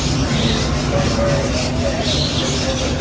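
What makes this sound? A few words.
bird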